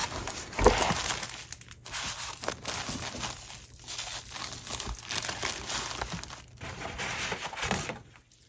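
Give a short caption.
Clear plastic packaging sleeves rustling and crinkling as they are handled, in irregular spells with short pauses.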